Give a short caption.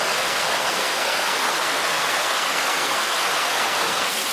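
Steady rushing of a small mountain-stream waterfall.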